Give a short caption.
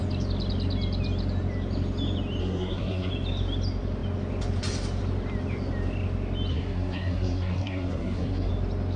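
Boat's engine running with a steady low hum as the boat cruises, with songbirds chirping and singing over it throughout.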